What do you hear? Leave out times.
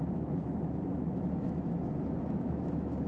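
Steady low cabin noise inside an Airbus A321-212: its CFM56 engines running and the rush of air along the fuselage, heard from a window seat, unchanging throughout.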